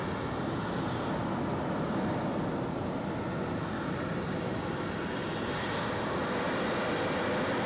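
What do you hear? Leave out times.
Harrier jump jet's Rolls-Royce Pegasus vectored-thrust turbofan in a hover, a loud, steady jet roar that swells and eases a little as the aircraft holds position.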